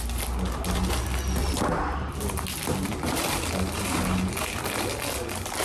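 Plastic wrapping on packs of square crackers crinkling and crackling as it is slit with a knife and pulled open, with a louder crackle about two seconds in, over a steady low hum.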